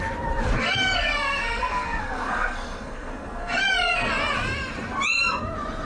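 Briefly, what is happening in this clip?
Newborn Belgian Malinois puppies crying in the whelping box: about five drawn-out, high-pitched cries that rise and fall in pitch.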